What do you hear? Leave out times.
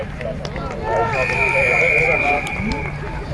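Distant shouts and calls of rugby players across the pitch, faint and overlapping.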